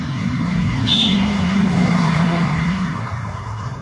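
A motor vehicle's engine running steadily, then fading away near the end. A brief high squeak about a second in.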